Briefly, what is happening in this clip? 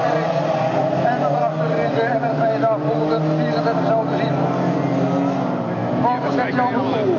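Several autocross cars racing on a dirt track, their engines revving hard together, pitches rising and falling as they accelerate, shift and corner.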